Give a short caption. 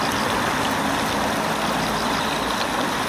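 Steady rushing of flowing river water.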